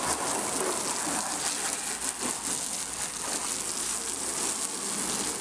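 Water spray from a hose wand hitting a pickup truck's body panels and the wet pavement, a steady, even spray.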